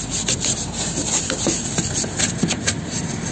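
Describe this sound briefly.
A small bristle brush scrubbing the wet painted metal of a car's fuel filler recess: a steady run of short, rough rasping strokes.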